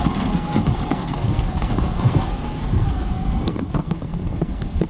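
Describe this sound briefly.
Low rumble of a car creeping along a rain-soaked road, heard from inside the car.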